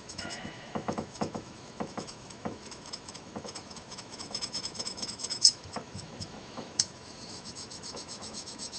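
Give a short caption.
Very fine metal file scraping in short repeated strokes across hardened white epoxy filler on the rim of a porcelain vase, levelling the fill with the surrounding surface.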